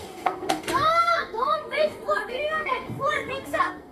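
A child's high-pitched voice making a run of rising-and-falling cries, about three a second, with no clear words, preceded by a couple of short knocks about half a second in.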